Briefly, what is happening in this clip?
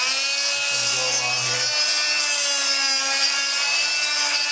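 Oscillating multi-tool run on high speed, its blade scraping leftover thin-set mortar out of the joints between floor tiles.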